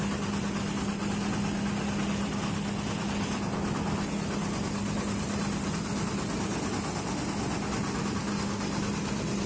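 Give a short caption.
New Holland wheat combine harvester running steadily while cutting alfalfa, heard from the operator's position: a constant low engine hum under a noisy machinery wash.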